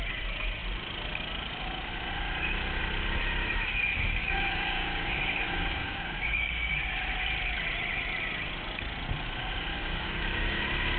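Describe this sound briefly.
Go-kart engine running under the driver, its pitch rising and falling with the throttle through the corners.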